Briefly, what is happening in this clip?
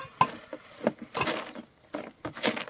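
Irregular light clicks and knocks of pots, utensils and dishes being handled.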